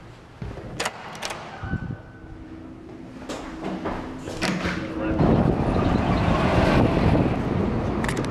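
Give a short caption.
A sequence of city sounds.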